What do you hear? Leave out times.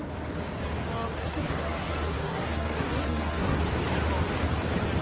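Steady low hum of boat engines under water noise and the chatter of many distant voices.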